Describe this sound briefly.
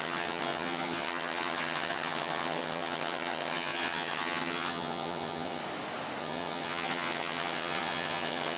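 Baltic Sea surf washing onto a sandy beach.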